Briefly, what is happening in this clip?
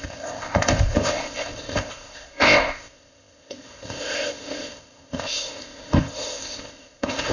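Cardboard boxes being lifted out of a larger cardboard box and set down on a table: cardboard scraping and rubbing on cardboard, with a string of irregular knocks.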